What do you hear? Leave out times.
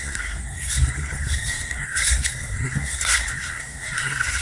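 Footsteps and phone handling while walking across a lawn: scattered soft thumps and clicks over outdoor ambience. A steady high-pitched tone runs underneath, with a few faint bird calls.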